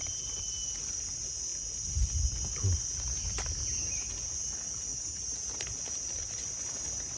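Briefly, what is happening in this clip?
Steady high-pitched chorus of forest insects.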